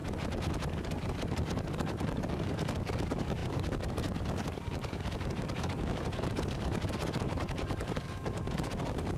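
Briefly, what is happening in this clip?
Motorcycles at road speed: heavy wind noise on the microphone over the steady low drone of engines.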